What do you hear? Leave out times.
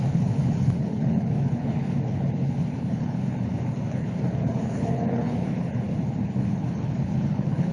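Steady low rumbling background noise on an outdoor nest-cam microphone, with no distinct calls or knocks standing out.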